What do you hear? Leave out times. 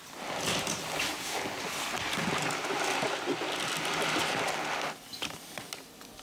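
Dyson V11 cordless stick vacuum running.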